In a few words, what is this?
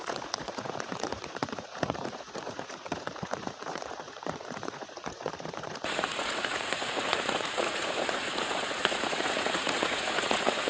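rain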